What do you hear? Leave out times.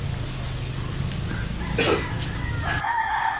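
A rooster crowing.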